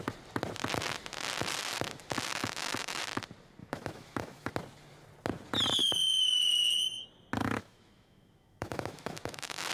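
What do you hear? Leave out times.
Fireworks display: a steady barrage of sharp bangs, with several stretches where the shots come so fast they blur together.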